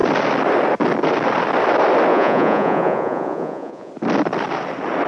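Anti-tank gun fire and shell explosions, heard on a thin-sounding 1940s newsreel soundtrack. A sharp blast at the start rolls into a long rumble that fades about three and a half seconds in, and another blast follows about half a second later.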